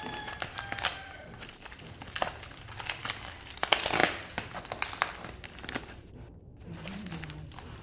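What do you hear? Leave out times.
Foil-lined insulated pouch being handled and opened by hand: irregular crinkling and crackling of the metallic foil and plastic.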